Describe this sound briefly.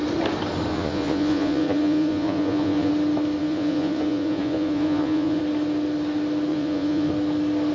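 The PE 1000 TIR portable electric machine running, a steady mechanical din with a strong constant hum and a few light knocks.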